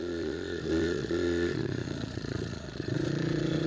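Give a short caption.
Viper 150cc dirt bike engine running under steady throttle.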